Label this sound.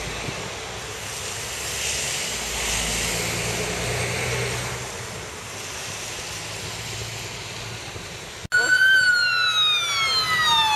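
siren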